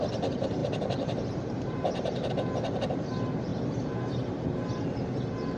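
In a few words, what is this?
lottery ticket scratching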